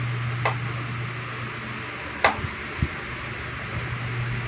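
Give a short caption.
A steady low hum and hiss, broken by four short sharp clicks spread unevenly through it.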